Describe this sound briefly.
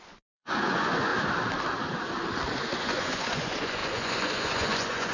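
Steady rushing, scraping noise of a loaded sled being dragged along a snowy track, with a few sharp crunches of footsteps in snow.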